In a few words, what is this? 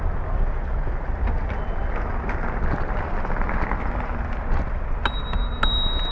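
bicycle bell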